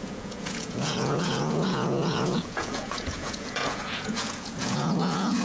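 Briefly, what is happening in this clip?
Domestic cat growling over its food while eating from a tin.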